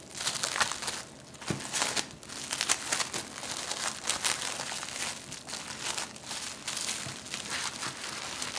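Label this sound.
cling film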